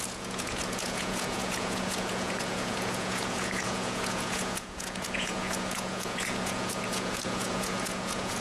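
Irregular small clicks, rustles and scuffles as a cat grabs, bites and kicks at a person's bare arm, over a faint steady hum.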